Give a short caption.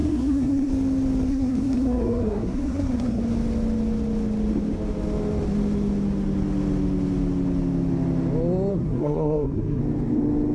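Motorcycle engine heard from the rider's seat, its pitch falling steadily as the bike slows from high speed.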